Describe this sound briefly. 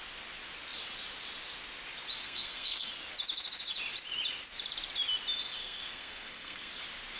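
Small birds chirping and twittering, many short high calls and quick rising and falling whistles coming and going.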